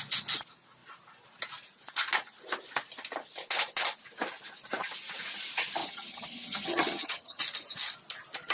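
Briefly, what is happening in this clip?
Hand tools working on a Yamaha Serow 225's front end: a spanner clinking and scraping on bolts and clamps.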